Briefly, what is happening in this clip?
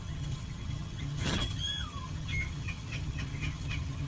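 Nestling songbirds begging with short runs of faint, thin, high peeps while being fed at the nest.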